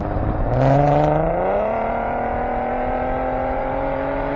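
Infiniti Q50's engine through its new aftermarket exhaust, heard with the window down as the car accelerates. The pitch climbs steeply for about two seconds, then keeps rising more slowly, and the sound falls away suddenly near the end.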